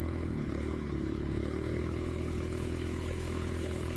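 Fire pump engine running steadily under load, driving a water jet through a fire hose.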